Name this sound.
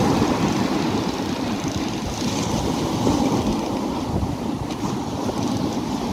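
ocean surf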